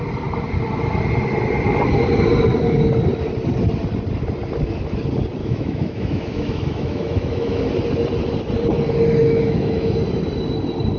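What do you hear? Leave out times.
Train running along the track: a steady rumble of wheels on rail under a held hum, with thin high squealing tones above.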